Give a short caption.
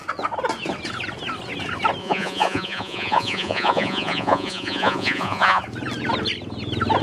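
A flock of chickens feeding: chicks peeping constantly with short, falling calls, over the clucking of the hens.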